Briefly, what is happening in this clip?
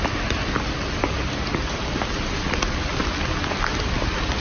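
Steady rain falling, with many scattered individual drop ticks over an even patter.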